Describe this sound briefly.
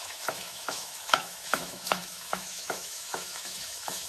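Potato fries deep-frying in hot oil.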